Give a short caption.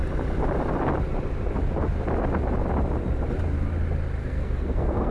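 Motorcycle engine running steadily at road speed.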